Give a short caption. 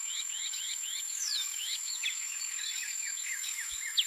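Wild songbirds chirping and singing, several voices overlapping.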